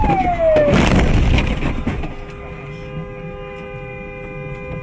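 Tyres of a skidding red BMW squealing, the pitch falling, then about a second in a loud crunching collision lasting about a second as the car strikes the dashcam car. After the impact a steady held tone runs on under the road noise.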